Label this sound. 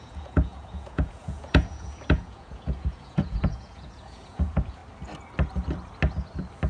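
plastic welder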